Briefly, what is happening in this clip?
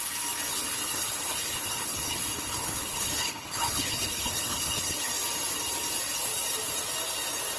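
Band sawmill blade cutting lengthwise through a hard coconut-wood log, a steady high hiss of the blade in the wood.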